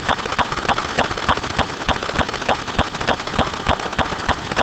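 Steady, rapid clicking, about four clicks a second, evenly spaced and faint.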